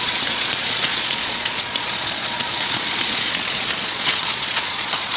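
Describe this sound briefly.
Märklin H0 model trains running on metal M-track: a steady rattling clatter of wheels on the track.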